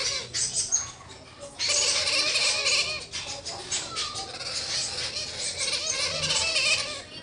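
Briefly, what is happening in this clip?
Blue-headed parrot (Pionus menstruus) chicks about a month old giving harsh, repeated begging calls, several birds calling over one another.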